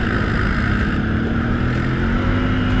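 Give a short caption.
Can-Am Outlander ATV engine running while riding along a gravel track.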